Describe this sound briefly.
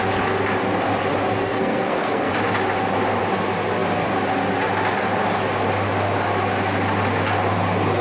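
A steady mechanical hum, like a motor or fan running.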